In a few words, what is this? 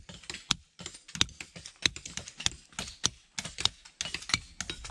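clicking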